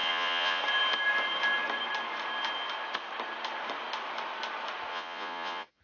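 Background soundtrack of a news video playing: a steady noisy hiss with a few high sustained tones that fade out midway, and a regular ticking at about three ticks a second. It cuts off suddenly at the end.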